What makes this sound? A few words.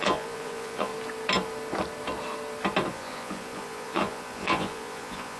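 wrench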